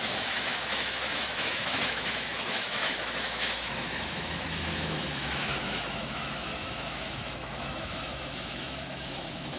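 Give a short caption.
Loud, steady rushing noise of an Indian Railways passenger train passing at high speed: wheels on rail and wind.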